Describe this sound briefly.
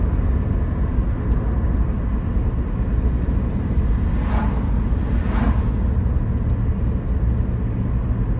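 Steady low rumble of a car's engine and tyres, heard from inside the cabin while driving, with a few brief clicks.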